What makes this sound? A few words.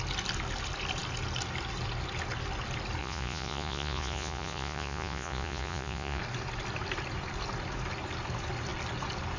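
pouring water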